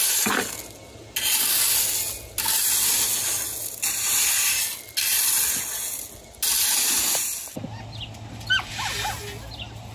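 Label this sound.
rake on gravel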